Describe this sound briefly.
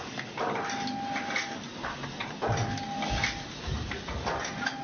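Automatic thermocouple tip assembling machine cycling.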